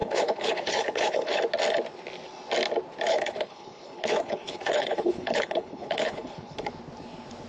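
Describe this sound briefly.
Hand ratchet clicking in quick runs of strokes, driving bolts into the threaded inserts of a mower seat back, with short pauses between runs.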